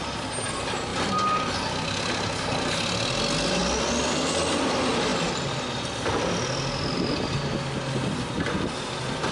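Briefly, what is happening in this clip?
Natural-gas engine of a 1994 WhiteGMC WX-64 LNG garbage truck running loud and hard with the truck stopped.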